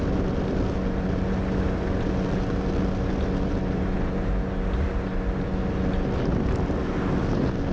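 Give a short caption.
Suzuki Hayabusa's inline-four engine running under way, with wind rushing over the microphone.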